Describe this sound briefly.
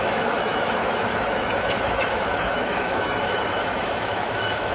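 G-scale model freight train rolling past on garden railway track.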